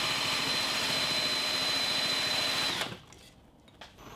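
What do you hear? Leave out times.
Electric drill spinning a DIY ceiling-fan-motor alternator, with a loud, steady, high motor whine.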